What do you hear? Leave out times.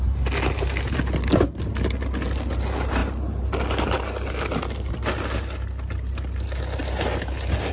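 Plastic grocery bags and crinkly candy bags rustling and crumpling as hands rummage through them and lift bags of candy out, in irregular bursts over a steady low hum.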